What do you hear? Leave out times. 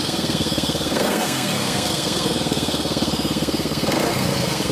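Honda ATC 350X's single-cylinder four-stroke engine running, revved up and down repeatedly.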